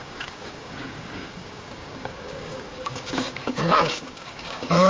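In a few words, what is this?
dog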